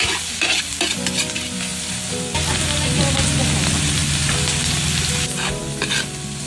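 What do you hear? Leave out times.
Metal spatula scraping and clacking against a large steel wok, with frequent sharp clicks, as pork belly and vegetables stir-fry and sizzle over a wood fire.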